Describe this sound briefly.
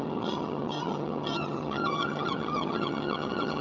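Steady rush of surf and wind on the open beach.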